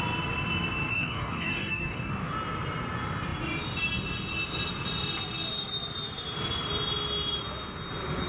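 Steady road-traffic rumble with high, level squealing tones that start and stop every few seconds over it: metro train wheels squealing on the elevated track overhead.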